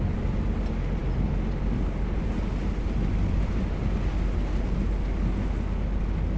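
Inside the cab of a MAN TGX semi-truck rolling slowly on a wet road: a steady low diesel engine drone with an even hiss of tyres on water.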